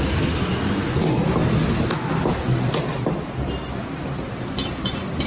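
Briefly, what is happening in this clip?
Heavy cleaver chopping through a rack of goat ribs on a wooden chopping block: about nine sharp, uneven chops.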